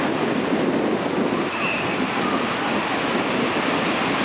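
Ocean surf breaking and washing up a sandy beach: a steady rushing noise that keeps an even level throughout.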